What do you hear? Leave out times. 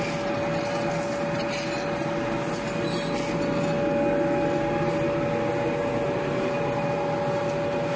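Wood-processing machinery for pellet making running steadily.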